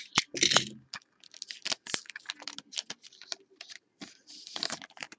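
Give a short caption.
Foil trading-card pack being torn open and the cards inside handled: sharp clicks and crinkles of the wrapper, with several short bursts of rustling.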